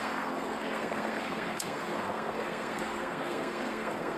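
Steady rushing outdoor noise with a campfire burning, one sharp crack from the fire about one and a half seconds in and a fainter one about a second later.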